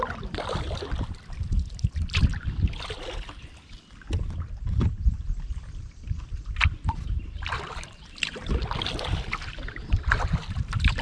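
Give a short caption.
Kayak paddle strokes.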